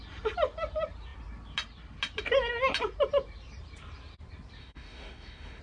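Chickens clucking in two short bouts of pitched calls, with a few sharp clicks in between, over a steady low rumble.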